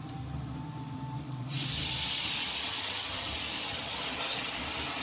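A cup of red wine poured into a hot cast-iron skillet of browned seitan chunks, sizzling and hissing as it hits the pan. The hiss starts suddenly a little under two seconds in, at its loudest at once, then slowly dies down as the pan is deglazed.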